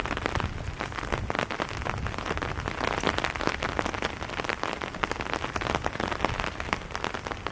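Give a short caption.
Steady rain, a dense close patter of drops, with a low rumble underneath.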